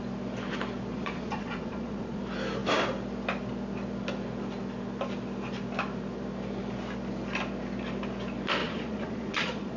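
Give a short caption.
Irregular light clicks and taps of small metal parts and a screwdriver being handled while a graphics card's stock cooler is taken off.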